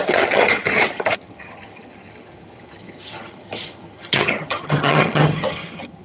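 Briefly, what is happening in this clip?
Dishes and utensils clattering and clinking in short bursts.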